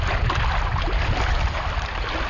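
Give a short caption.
Wind buffeting the microphone in an uneven low rumble, over small waves lapping against shoreline rocks.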